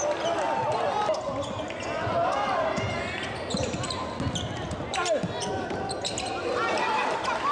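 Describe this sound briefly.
A basketball bouncing on a hardwood gym floor during play, with many indistinct voices of players and spectators talking and calling out.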